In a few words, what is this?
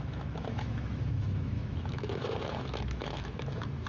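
cat food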